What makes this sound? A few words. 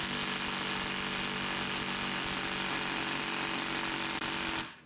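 impact wrench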